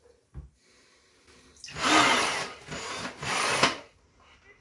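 A Ryobi cordless drill turning a 3D-printed impeller pump held in a tub of water, run in two short bursts about two seconds in, with water churning and splashing. The drill spins at no more than 1600 RPM, too slow for the pump to work well.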